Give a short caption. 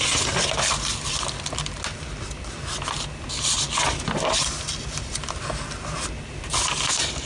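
Masking tape being torn and pressed onto old dictionary paper, with the pages rustling and crinkling as they are handled and folded. The sounds come in irregular bursts.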